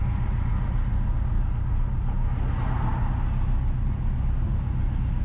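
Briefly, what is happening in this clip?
A car driving slowly on a town road: a steady low drone of engine and tyres, with several brief swells of passing sound.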